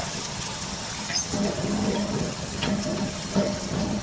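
Marinated beef slices sizzling in a hot pot as a little water goes in, with a steady hiss. A spoon stirring the meat knocks against the pot a few times.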